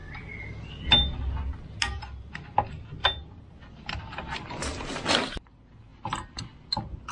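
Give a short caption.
Metal clinks, taps and scraping from the rear handbrake shoes and their spring being worked into place around the hub.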